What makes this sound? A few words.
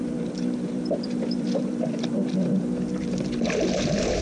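fish splash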